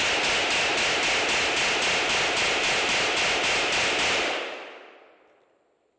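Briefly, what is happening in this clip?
AR-15 rifle fired semi-automatic in rapid succession: one shot, a short pause.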